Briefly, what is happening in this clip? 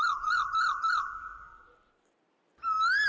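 Asian glossy starlings calling: a fast run of about eight whistled notes that each rise and fall.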